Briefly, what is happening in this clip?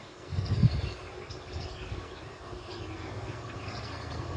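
Small birds calling throughout: repeated short, downward-sweeping chirps and quick trills.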